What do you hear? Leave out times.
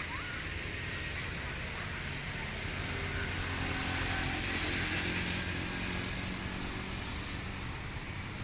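Outdoor forest ambience.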